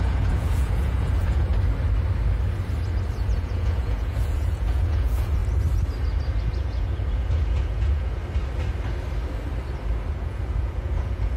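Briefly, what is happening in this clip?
Soviet-built M62 (ST44) diesel locomotive running light, its two-stroke V12 diesel giving a deep, steady drone that slowly fades as the locomotive pulls away into the distance.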